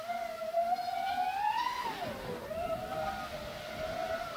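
FPV quadcopter's brushless motors whining, the pitch climbing as the throttle is pushed up, dropping sharply about two seconds in as the throttle is cut, then holding fairly steady.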